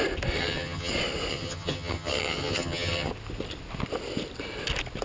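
Loose scree clinking and scraping under a climber's hands and feet: scattered faint clicks of rock on rock over a low rumble.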